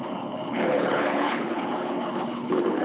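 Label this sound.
drill press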